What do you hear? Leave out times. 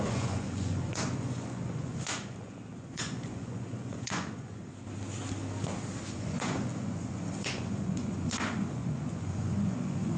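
Joints of a patient's foot and toes cracking under a chiropractor's manipulation.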